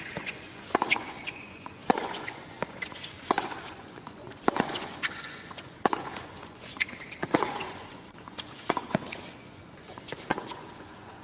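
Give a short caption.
Tennis rally.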